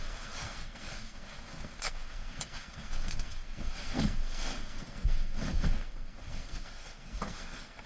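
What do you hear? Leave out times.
Cushions and bedding being shifted and patted into place in a small cabin: soft thumps, fabric rustling and scattered sharp clicks and knocks.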